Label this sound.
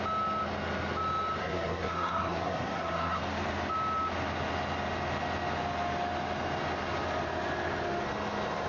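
backup alarm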